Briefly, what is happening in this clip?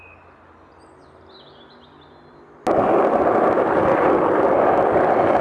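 Skateboard wheels rolling on asphalt, fading away, with birds chirping.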